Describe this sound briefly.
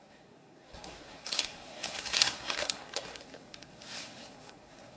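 Baking paper crinkling and rustling in irregular bursts as baked cheese flatbread is handled on it, with its crisp crust being pulled apart by hand.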